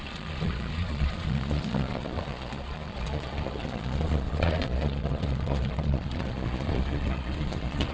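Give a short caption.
Small pinfish and pigfish flopping on a fiberglass boat deck as they are shaken out of a wire bait trap: many small slaps and taps, over a steady low rumble.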